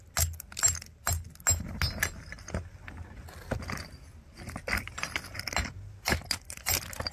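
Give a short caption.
Hammer striking stone with sharp, ringing clinks.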